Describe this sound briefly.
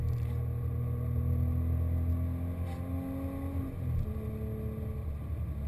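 Porsche 997.1 GT3's 3.6-litre flat-six engine through a GMG World Challenge exhaust with headers and sport cats, heard from inside the cabin while cruising.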